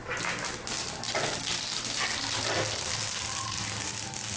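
Sesame seeds frying in hot oil together with mustard and cumin seeds in a nonstick pan, a tempering of whole spices. It is a steady sizzle full of quick crackling pops that picks up about a third of a second in as the seeds spread through the oil.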